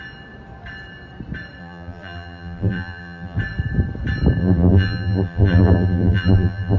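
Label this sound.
train bell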